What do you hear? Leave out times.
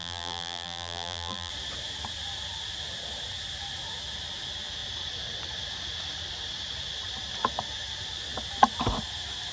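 Steady high-pitched chorus of insects, a constant even buzz.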